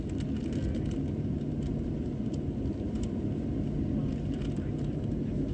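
Cabin noise of a Boeing 737-900 taxiing, heard from a window seat over the wing: a steady low rumble from the engines at idle and the roll over the taxiway, with a constant hum and scattered light rattles in the cabin.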